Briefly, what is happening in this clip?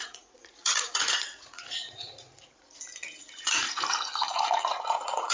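Spoons clinking and scraping against bowls in irregular clatters, as people eat noodles from them.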